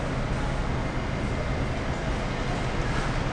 Soundscapes > Indoors
UnionStation TrainStationGateAmbience Quiet
Recording of Terminal Ambience taken at Union Station Train Terminal on 12-25-2023. recorded with Zoom H5-XY mic